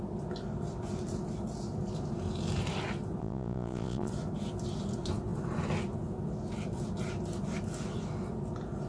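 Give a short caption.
Kitchen knife slicing through a raw ribeye roast on a plastic cutting board: faint scraping, squishing strokes of the blade through the meat.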